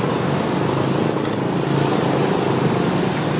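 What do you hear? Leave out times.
Steady outdoor background drone with no clear single source, and faint high ticks like insects.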